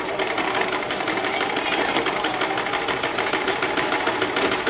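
Electric household sewing machine running at a steady speed, its needle stitching rapidly and evenly through a thick layer of cotton cord.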